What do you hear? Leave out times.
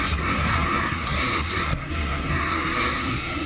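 Motocross bike engine heard from the rider's helmet camera, revving up and down over and over as the bike accelerates, shifts and lets off through the track's jumps and ruts.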